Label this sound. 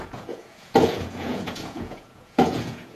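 plastic cups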